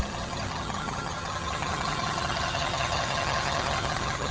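2018 Ford F-350 King Ranch's V8 engine idling steadily, heard up close over the open engine bay: a low, even hum with a faint whine above it. It sounds really, really good.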